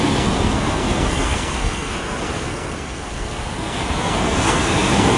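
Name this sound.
ocean surf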